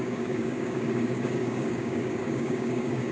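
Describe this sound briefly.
Steady whirring hum of a kitchen fan.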